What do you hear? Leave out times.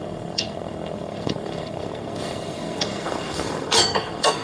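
Scattered light metallic clicks and clinks of bolts, washers and a steel motorcycle cover bracket being handled and fitted by hand, in short clusters with pauses between.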